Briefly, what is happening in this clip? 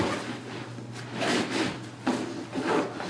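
Bernese mountain dog puppy chewing and tugging a fabric laptop bag: irregular rustling and scraping of the cloth, with a couple of sharper clicks.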